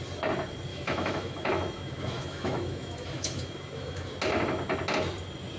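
Silicone spatula gently stirring chhena rolls in thickened milk in a non-stick kadai for rasmalai: faint soft scrapes and swishes against the pan, about one a second.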